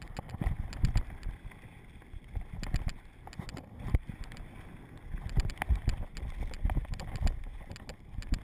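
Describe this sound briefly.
Downhill mountain bike descending a dirt trail at speed: tyre noise on hardpacked dirt, with frequent sharp knocks and rattles as the bike hits bumps, and wind on the microphone.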